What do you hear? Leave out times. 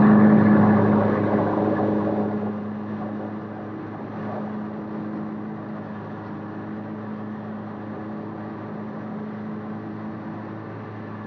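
Bad Boy ZT Elite zero-turn mower's engine running with a steady hum.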